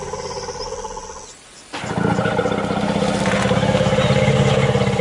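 African elephants rumbling to each other: a quieter low rumble, a short break, then a louder, pulsing rumble from about two seconds in that swells toward the end.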